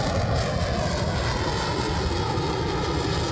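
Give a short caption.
F-16 fighter jet's single turbofan engine, loud as it flies past and away, its pitch slowly falling.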